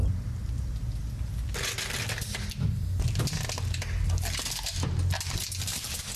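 Car tyre rolling over a plastic toy airplane and crushing it: a dense run of cracks and snaps of breaking plastic starting about one and a half seconds in, over a steady low rumble.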